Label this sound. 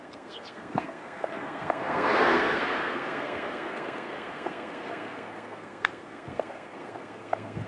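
passing car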